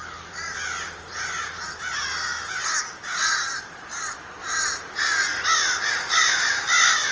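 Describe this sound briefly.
A flock of crows cawing together in a dense, overlapping racket.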